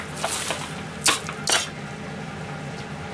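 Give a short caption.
Plastic wrap and dishes handled on a kitchen counter.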